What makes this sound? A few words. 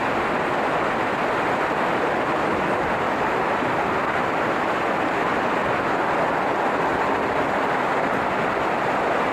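river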